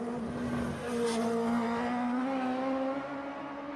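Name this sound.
motorcycle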